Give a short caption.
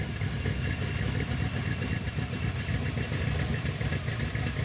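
Ford 429 V8 in a 1951 Ford F-1 pickup running, newly got running, with the throttle worked.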